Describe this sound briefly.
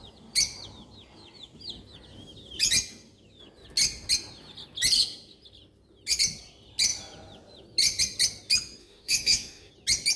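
Small birds chirping.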